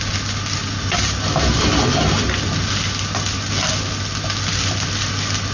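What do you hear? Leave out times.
Cooked rice frying in a nonstick pan over a low gas flame, sizzling as it is stirred and tossed with a silicone spatula, with scattered light scrapes and taps of the spatula against the pan.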